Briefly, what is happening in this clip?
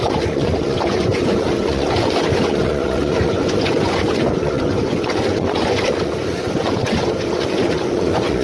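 Yamaha 15 hp outboard motor running as the boat trolls through choppy water.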